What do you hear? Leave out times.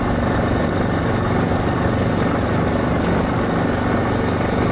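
ATV engine running steadily at cruising speed, heard from on board while riding, with a constant drone and no changes in pitch.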